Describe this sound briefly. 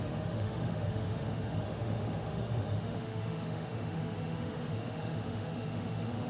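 LG portable air conditioner running on fan speed 1: a steady mechanical hum with motor tones and a rattling 'dal-dal-dal' judder.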